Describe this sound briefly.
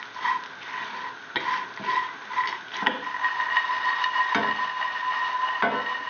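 Silicone spatula stirring and scraping food in a nonstick frying pan, in a steady rhythm of strokes, over the sizzle of frying.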